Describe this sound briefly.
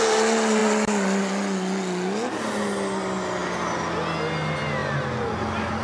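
Pickup truck engine at full throttle pulling a weight-transfer sled down a dirt track.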